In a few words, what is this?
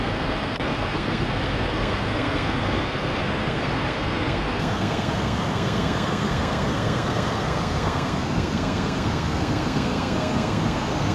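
waterfall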